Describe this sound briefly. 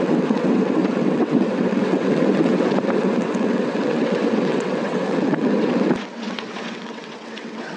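Riding noise from a moving gravel bike: wind rushing over the microphone.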